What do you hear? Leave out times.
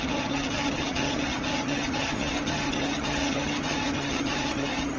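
40 W CO2 laser cutter raster-engraving: the head's stepper motors whirring in rapid back-and-forth passes over a steady hum.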